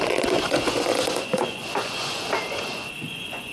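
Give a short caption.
A wooden box is set down on a wooden table and opened, and a stack of ring-bound metal plates inside is handled.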